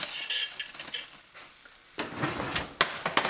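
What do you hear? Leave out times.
Breaded hogfish fillets sizzling in a hot glass baking dish.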